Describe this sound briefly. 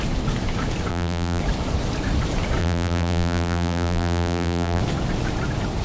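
Steady heavy rain, a dense patter of drops splashing onto water.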